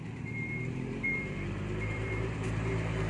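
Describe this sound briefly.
Diesel dump truck reversing.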